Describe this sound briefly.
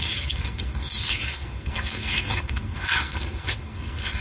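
Jelly cube slime being stretched, squeezed and pulled apart by hand, giving irregular sticky crackles, pops and soft tearing sounds.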